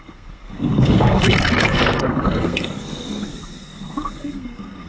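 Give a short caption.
Scuba regulator breathing heard underwater.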